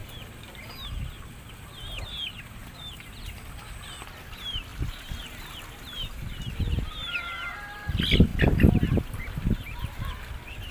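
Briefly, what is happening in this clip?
Domestic chickens, roosters and hens, clucking around a coop, with many short high chirps throughout.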